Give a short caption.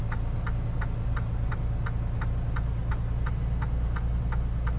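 Semi truck's diesel engine running at low speed, heard from inside the cab.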